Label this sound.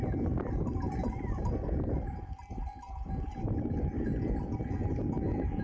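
sheep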